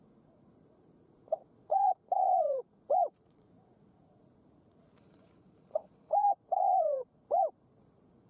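Spotted dove cooing: two four-note phrases, about 1.5 and 5.5 seconds in, each a short note, a clear coo, a longer coo falling in pitch, then a final short coo.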